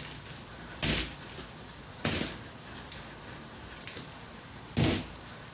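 Motorcycle wheel with a freshly mounted tire being bounced on cardboard over a concrete floor: three dull thumps, about a second in, a little past two seconds and about a second before the end, with a few light knocks between. The bouncing settles the tire's beads on the rim before it is inflated.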